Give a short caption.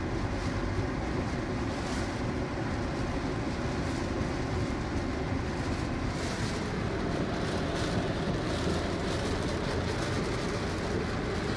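Heavy rain pelting a moving car's roof and windshield, heard from inside the cabin over steady road and engine noise.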